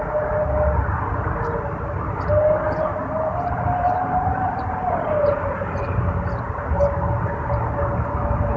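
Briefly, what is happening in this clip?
A siren sounding as one wavering tone that slowly rises and falls.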